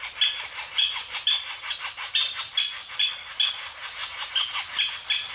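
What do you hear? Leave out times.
Japanese green woodpecker nestlings begging from the nest cavity.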